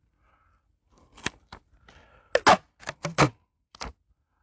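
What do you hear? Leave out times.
Scissors snipping pieces off a roll of clear fabric repair tape.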